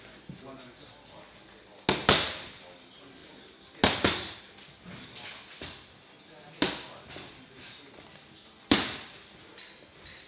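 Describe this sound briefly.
Boxing punches landing on pads.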